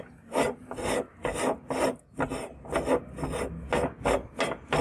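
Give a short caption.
Hand-cranked metal meat grinder being taken apart.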